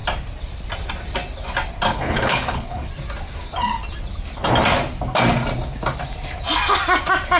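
Clunks and clicks of a two-wheeled power tiller's handlebar frame being rocked up and down, with two loud knocks about five seconds in. Near the end, a quick run of short squeaky sounds.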